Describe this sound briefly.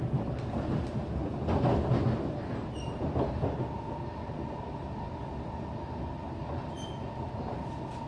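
Siemens C651 MRT train heard from inside the car as it accelerates.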